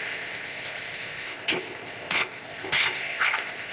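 A steel ladle knocking and scraping against an iron kadai while stirring chicken, onions and dried red chillies, with a steady frying sizzle underneath. Several sharp clinks come in the second half.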